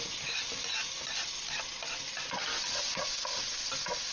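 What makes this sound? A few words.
cooking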